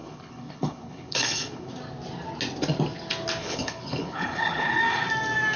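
Light clinks of cutlery on plates, with a sharper noise about a second in. Near the end a rooster crows once, faintly, for about a second and a half.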